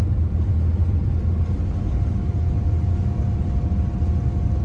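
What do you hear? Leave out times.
Steady low rumble inside the cabin of a Boeing 787-9 taxiing, its engines at taxi power and the wheels rolling over the taxiway, with a few faint thin steady tones above the rumble.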